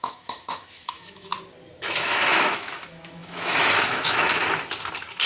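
Small hard-plastic toy teapot being handled: a quick run of about six light plastic clicks and taps, then two stretches of plastic scraping and rubbing, and a final clack near the end.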